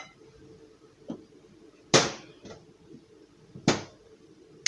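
Kitchen knocks and clinks as glass spice jars and utensils are set down and picked up on the worktop: several separate hits, two loud knocks about two and four seconds in, and two ringing glass clinks near the end.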